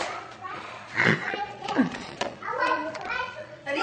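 Young children's babble and play noises in a room, with a few short sharp knocks.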